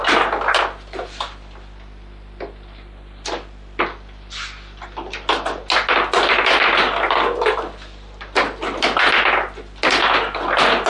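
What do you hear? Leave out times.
Table football (foosball) in play: the ball knocking off the plastic players and the table walls, and the rods clattering as they are slid and spun. It comes as irregular sharp knocks, with spells of rapid rattling.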